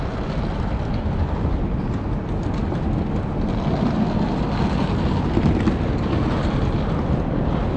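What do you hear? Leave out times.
Outdoor city ambience: wind rumbling on the microphone over a steady hum of road traffic.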